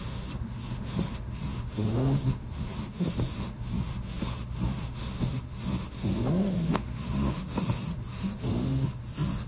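English Bulldog puppy snoring in its sleep: quick, repeated noisy breaths, with a few longer, wavering snores about two and a half, six and a half and eight and a half seconds in. The snoring comes from the breed's short, flat muzzle.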